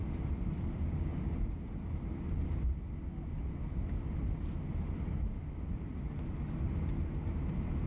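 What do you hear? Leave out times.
Cabin noise of an Airbus A320 taxiing: a steady low rumble from the engines and the wheels rolling over the concrete, heard inside the cabin.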